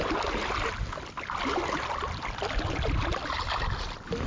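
Hooked brown trout splashing and thrashing at the water's surface as it is played in on a fly line, in irregular, uneven splashes.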